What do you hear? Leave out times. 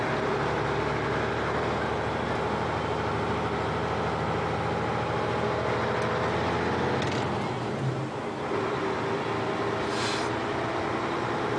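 Engine and road noise heard from inside a moving vehicle.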